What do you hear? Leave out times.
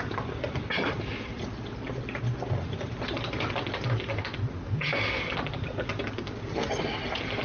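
Water being gulped from gallon plastic jugs.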